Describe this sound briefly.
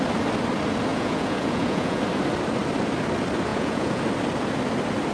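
Military rotorcraft's engines and rotors running, a loud steady noise heard from inside the cabin with the rear ramp open.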